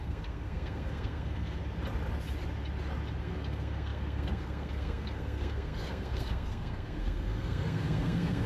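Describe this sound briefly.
Truck engine running while driving, with steady road noise.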